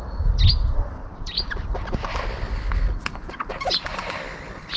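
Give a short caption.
Eurasian jay mimicking other sounds: a run of short high chirps.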